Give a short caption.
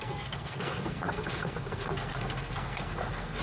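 Small narrow-gauge sugar-mill steam locomotive working slowly along field track, with irregular clanks and knocks of running gear and wagons.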